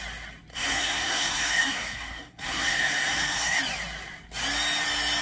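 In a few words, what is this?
knife sharpener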